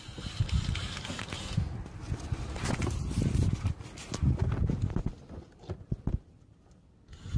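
Handling noise: scattered clicks, light knocks and rustling as a plastic oil bottle and its clear filler tube are moved about, with a brief quiet gap near the end.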